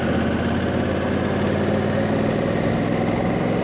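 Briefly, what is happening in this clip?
Honda Africa Twin CRF1000's parallel-twin engine running under way.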